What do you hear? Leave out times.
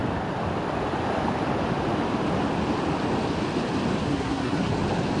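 Steady rush of sea surf mixed with wind buffeting the microphone.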